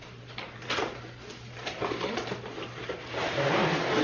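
Cardboard box being opened by hand, with a few short clicks and rustles of the flaps, then a louder scraping rustle near the end as the tripod in its fabric carry bag slides out of the box.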